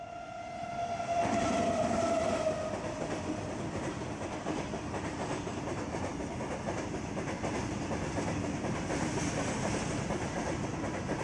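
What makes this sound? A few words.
freight train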